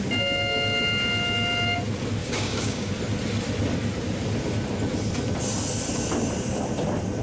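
Hakodate city tram running along its line, a steady low rumble of motor and wheels on rail, heard from on board. A steady pitched tone sounds for about a second and a half near the start, and a hiss comes in about five and a half seconds in.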